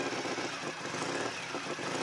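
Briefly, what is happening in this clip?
Norton Commando 750's air-cooled parallel-twin engine running on a single Mikuni carburettor through peashooter silencers, with quite a bark. The revs dip and rise several times as the throttle is blipped. The engine is still cold, so it runs a little lumpy.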